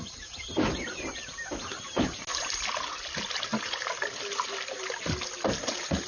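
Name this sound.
hammer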